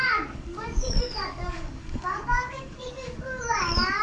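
High-pitched voices calling out in short rising-and-falling cries, several times, like children at play.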